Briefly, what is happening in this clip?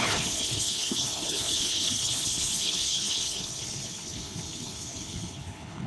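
Loud, steady hiss of compressed air on a carton case-packing machine.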